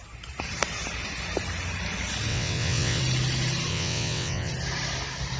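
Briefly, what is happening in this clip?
Fire truck engine running as the truck moves past.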